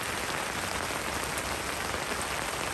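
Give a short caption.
Steady heavy rain pattering on a tent, heard from inside.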